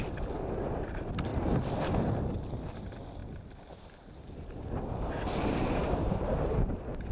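Wind rushing over an action camera's microphone during a downhill ski run, mixed with the hiss of skis sliding on snow. The rush dies down for a moment about halfway through, then builds again.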